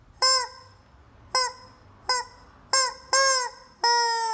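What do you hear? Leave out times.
Yellow rubber screaming chicken toy squeezed by hand over and over.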